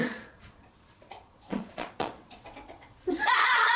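People chuckling in short, faint bursts, then a loud burst of laughter about three seconds in.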